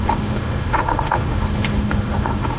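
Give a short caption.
A few faint clicks over near silence, from the wire spade connectors being pushed onto the terminals of a plastic Whirlpool refrigerator door switch (WPW10444115).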